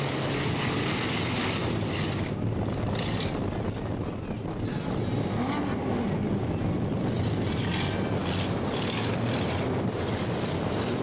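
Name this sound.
van engine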